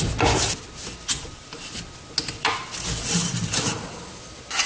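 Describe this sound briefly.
Power drill briefly driving a screw through a cast-iron faceplate into soft poplar end grain.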